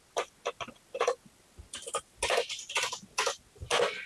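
Computer keyboard typing: about fifteen quick, irregular keystrokes, faint, with a louder keystroke about four seconds in.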